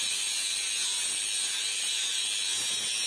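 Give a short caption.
Electric angle grinder running with its disc biting into the edge of a flat steel blade: a loud, steady high-pitched grinding.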